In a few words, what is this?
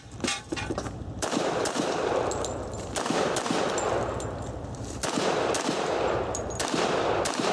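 pistol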